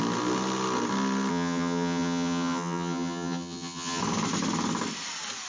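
Corded electric drill driving a screw through a metal bracket into a wooden board: the motor runs under load for about three seconds, its pitch dropping as it starts to bite, then stops, followed by a second shorter run about four seconds in.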